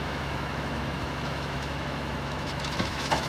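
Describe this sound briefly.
Diesel dump truck engine idling.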